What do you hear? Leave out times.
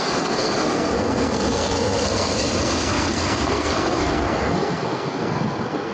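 Boeing 767-300 freighter's twin jet engines on final approach, flying close past.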